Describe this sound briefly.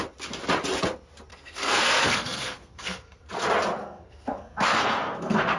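Wooden beehive supers full of honey frames being handled and set down: knocks and scrapes of the boxes among repeated rustling bursts.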